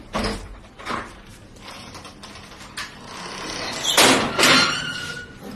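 Front door being opened: a couple of soft knocks, then two loud metallic clanks about half a second apart, the second ringing briefly, as a metal grille security door is unlatched and swung open.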